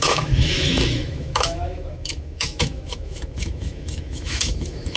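Screws being driven back into the underside of an HP EliteBook 8470p laptop's plastic case: scattered light clicks and taps of a screwdriver and fingers on plastic, with a short scraping hiss about half a second in.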